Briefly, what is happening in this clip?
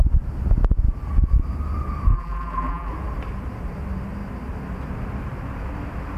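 Steady low rumble of wind buffeting the microphone mixed with nearby street traffic.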